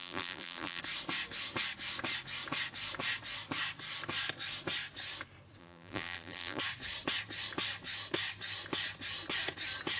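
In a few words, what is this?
air pump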